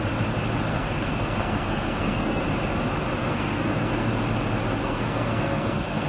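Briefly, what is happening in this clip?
Diesel HST (InterCity 125) power car 43159 running slowly past as the train draws into the platform, with a steady engine drone.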